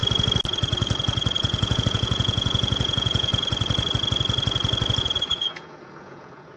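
Motor scooter engine idling, with a steady high horn-like tone from a toy trumpet fitted to the cam-chain breather hose, pulsing with each firing stroke. The engine is switched off about five and a half seconds in, and the tone stops with it.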